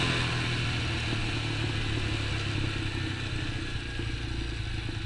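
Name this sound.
motorcycle engine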